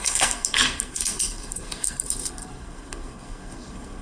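Pens being handled on a desk: a quick run of sharp plastic clicks and clatter as a dried-out pen is tossed and a fresh one is grabbed, loudest a little over a second in. Then quieter, with faint scratching as the new pen starts writing on paper.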